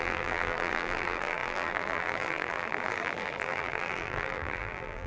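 Spectators applauding a point won in a table tennis match, the clapping dying away near the end.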